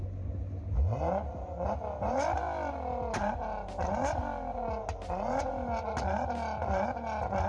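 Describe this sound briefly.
A car engine idling.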